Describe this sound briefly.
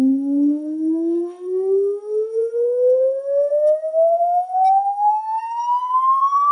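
Sine-wave frequency-sweep test tone played through a JBL Clip+ portable Bluetooth speaker. It glides steadily up in pitch from a low hum, with overtones above it in the bass, to a very high thin whistle.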